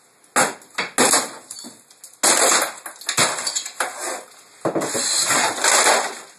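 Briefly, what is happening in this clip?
Wooden kitchen cabinets being smashed apart with a wooden pole.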